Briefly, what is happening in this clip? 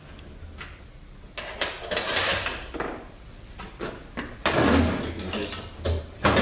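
Irregular clunks, clatters and scrapes of heavy metal automatic-transmission parts being handled and pulled apart on a workbench.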